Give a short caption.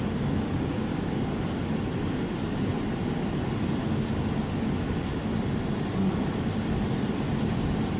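R160 subway car running in a tunnel, heard from inside the car: a loud, steady rumble of wheels on rail with a low hum running through it.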